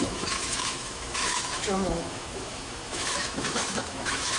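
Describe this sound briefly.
Paper slips rustling and crackling in irregular short bursts as a hand stirs through them inside a ceramic pot, with faint low voices in the room.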